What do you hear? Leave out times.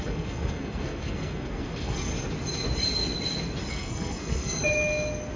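R142 subway train running on the elevated track, heard from inside the car: a steady rumble of wheels on rail with clicks over rail joints, and brief high-pitched wheel squeals in the later part.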